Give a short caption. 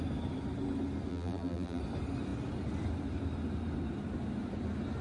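Diesel-hauled Abu Qir commuter train rolling slowly past at close range: a steady low rumble and hum, with no clear rail clatter.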